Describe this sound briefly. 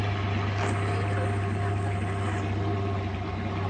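Small motorboat's engine running steadily under way, a constant low drone with a steady hum above it.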